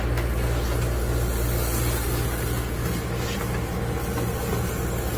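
Vintage 1/24 scale slot car with a new-old-stock electric motor running on the track, a steady motor hum and rumble.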